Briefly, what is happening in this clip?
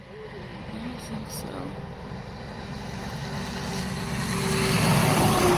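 A road vehicle passing on the highway close by.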